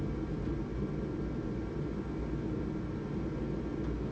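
Steady low rumbling background noise, with one short sharp knock near the end.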